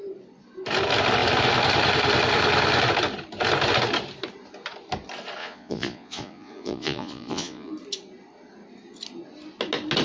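Electric sewing machine running in a fast burst of about two and a half seconds, starting about half a second in, with a shorter spurt just after, as it stitches a folded fabric hem. After that come light clicks and rustling as the cloth and thread are handled at the machine.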